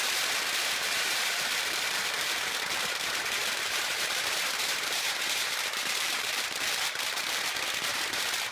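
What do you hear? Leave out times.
Long strings of red Chinese firecrackers going off in one unbroken, rapid crackle of loud bangs, without a pause.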